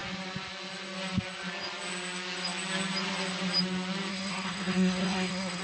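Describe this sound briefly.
DJI F450 quadcopter's four electric motors and propellers buzzing steadily as it hovers, with a thin high motor whine above the propeller hum.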